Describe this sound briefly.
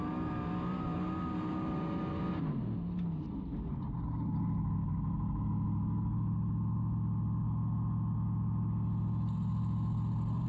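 Formula Offroad buggy's engine heard from inside the cockpit, running steadily at low revs.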